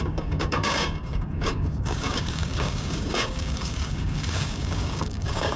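Crinkling and crackling of plastic bubble-wrap packaging being handled, with scattered clicks and knocks as a portable gas camping stove is shifted on rock. One sharp click about three and a half seconds in.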